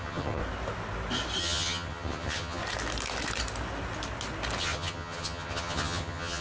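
Plastic model-kit runners being handled in their clear plastic bag: the bag rustles and crinkles. There are scattered light clicks and scrapes of plastic and cardboard being moved about.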